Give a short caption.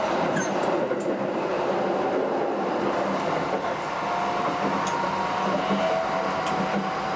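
Cabin running sound of a Keikyu 1000 series electric train: steady wheel-on-rail rumble with the traction motors whining in several tones that slowly rise in pitch as the train gathers speed, plus scattered light clicks.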